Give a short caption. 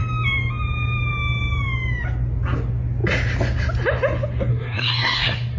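Young cats vocalising as they play-fight.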